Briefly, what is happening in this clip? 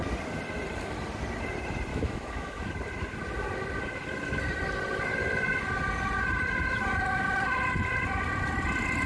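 Emergency-vehicle siren stepping back and forth between pitches, growing steadily louder, over a low rumble of street traffic.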